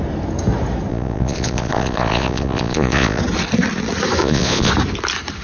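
Handling noise of a phone camera being picked up: fingers gripping, tapping and rubbing against the phone close to its microphone. It is an irregular scatter of clicks and knocks that starts about one and a half seconds in and thins out near the end.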